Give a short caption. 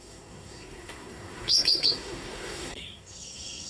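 A caged siri-siri songbird calling.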